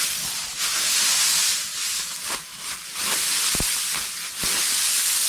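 Dry rustling of leaves or straw in irregular swells, with one sharp knock about three and a half seconds in and a couple of fainter clicks.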